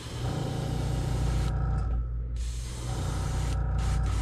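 Airbrush spraying paint: a hiss of about a second and a half, a short stop, another hiss of about a second, then a few quick short puffs near the end. A steady low hum runs underneath.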